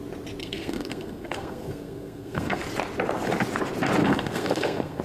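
Page of a paper picture book being turned by hand: faint rustling and crackling of paper, starting about halfway through and lasting a couple of seconds.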